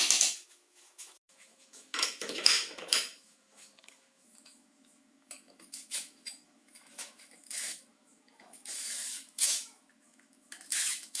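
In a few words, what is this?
electric screwdriver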